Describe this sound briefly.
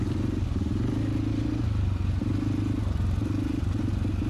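Quad bike (ATV) engine running under way.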